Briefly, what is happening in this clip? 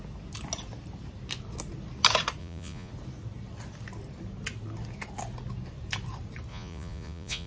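Close-up chewing of a mouthful of crisp fresh herbs.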